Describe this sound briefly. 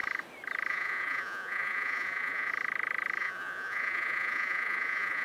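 European nightjar churring.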